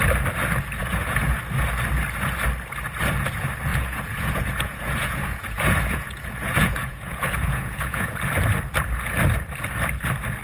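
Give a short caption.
Water rushing and slapping against a Sunfish sailboat's hull as it sails through choppy water, with wind buffeting the microphone.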